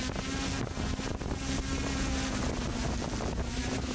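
Small multirotor FPV drone's electric motors and propellers running with a steady hum, close to the microphone, with wind buffeting it.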